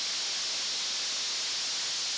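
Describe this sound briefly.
Twin-engine modified pulling tractor running at full throttle as it drags the weight sled.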